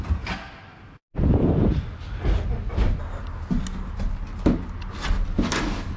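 A small ATV engine is switched off at the start and its running sound dies away within about a second. After a brief cut comes a string of scattered knocks, clicks and scrapes as a motorcycle's back end is pushed over by hand.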